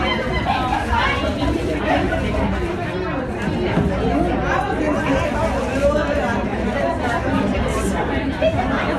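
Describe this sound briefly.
Indistinct chatter of many women talking at once, a steady babble of overlapping conversations in a large room.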